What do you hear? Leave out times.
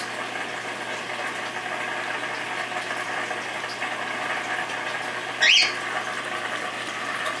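Steady bubbling hiss of reef aquarium water circulation.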